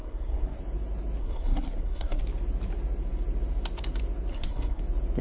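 Keys being typed on a computer keyboard in short, scattered clusters of clicks, over a steady low hum.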